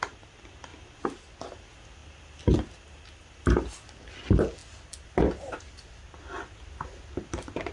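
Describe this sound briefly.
Footsteps in 20 cm high heels.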